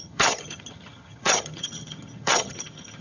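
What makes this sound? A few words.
pistol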